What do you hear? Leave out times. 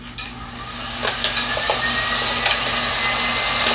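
Electric heat gun switched on, its fan spinning up into a steady blowing hiss with a faint rising whine, used to heat-shrink plastic wrap around a dog bowl; a few light clicks and crackles come through.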